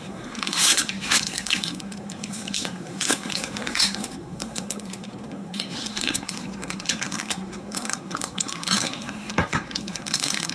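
Toy packaging being opened by hand: a film lid peeled off a small plastic tray, then a foil pouch handled, giving irregular tearing, crinkling and rustling with sharp crackles now and then.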